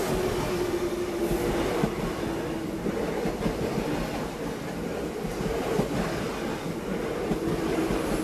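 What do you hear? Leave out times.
Double-deck RER D electric train running along the platform close by, its wheels clattering over the rail joints.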